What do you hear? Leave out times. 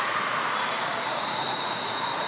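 Din of a large hall full of volleyball matches: constant crowd chatter and shouts, with volleyballs being struck and bouncing on the courts.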